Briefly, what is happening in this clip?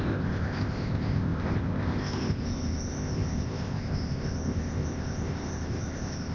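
Onboard audio from an FPV model plane in flight: a steady rush of wind over the airframe and microphone, with a high motor whine that wavers and eases off a few times as the throttle changes.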